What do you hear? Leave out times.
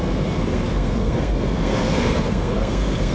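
Propeller engine of a small jump plane in flight and wind rushing through its open door, a loud, steady noise.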